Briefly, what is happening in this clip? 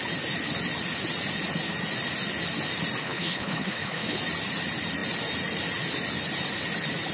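Steady outdoor ambience: insects droning at a few steady high pitches over an even rushing hiss.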